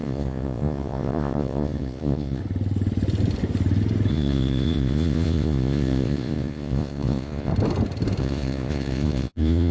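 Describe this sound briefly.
Motorcycle engine running as the bike is ridden along a road, its pitch rising and falling with the throttle.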